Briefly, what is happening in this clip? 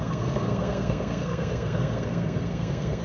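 Sikorsky S-64 Skycrane heavy-lift helicopter's rotors and turbine engines running steadily as it hovers with a transmission-tower section slung beneath it. Heard from a vehicle.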